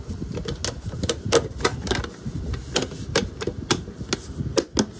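Rapid, irregular clicks and taps as fingers handle the sticky-topped lid of a diamond-painting storage box, over a low handling rumble.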